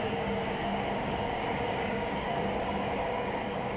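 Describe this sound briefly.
E7 series shinkansen pulling out of the station and gathering speed past the platform, a continuous rolling rush of the train.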